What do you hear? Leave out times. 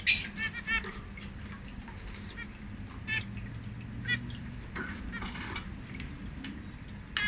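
Caged zebra finches calling: scattered short chirps throughout.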